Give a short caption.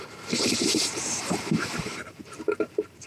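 A cat sniffing and brushing against a webcam at close range on carpet: scratchy rustling and irregular clicks.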